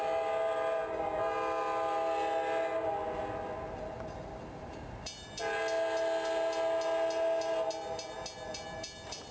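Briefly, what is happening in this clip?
An approaching CSX diesel locomotive sounding its air horn in several long blasts, several notes together, the warning signal for a grade crossing.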